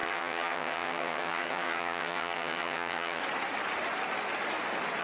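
Tennis crowd applauding steadily at the end of the match, with a few faint voices rising out of the clapping.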